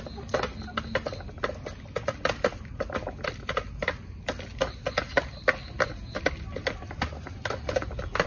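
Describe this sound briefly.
Backyard chickens pecking feed, their beaks tapping quickly and irregularly in the tray of a plastic feeder and on the ground.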